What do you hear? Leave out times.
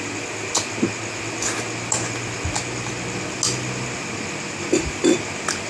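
Light clicks and clinks of plates, bowls and spoons being handled while eating, about ten scattered ones.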